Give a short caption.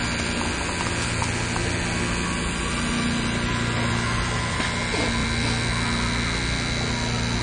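Steady mechanical hum with a faint hiss from an Aster Union Pacific FEF 4-8-4 live-steam model locomotive as it steams up.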